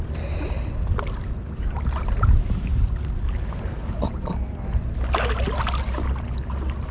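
Splashing and slapping of water as a hooked bream struggles at the water's edge and is landed by hand, with a louder splash about five seconds in, over a low steady rumble.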